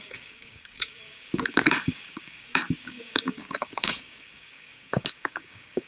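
Scattered, irregular clicks and taps from a computer's mouse and keyboard being worked, a dozen or so at uneven intervals, over a faint steady hiss.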